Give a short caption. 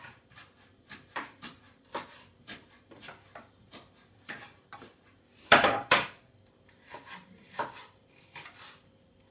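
Kitchen knife slicing bell pepper on a wooden cutting board.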